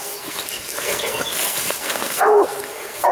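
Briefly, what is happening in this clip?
Leashed scent hound baying on the trail of a wild boar, giving tongue on the scent.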